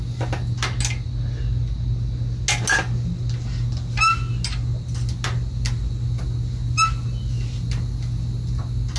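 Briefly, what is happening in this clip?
Scattered metal clicks and clinks of hand tools on the bolts and metal parts of a generator being taken apart, a few of them ringing briefly, over a steady low hum.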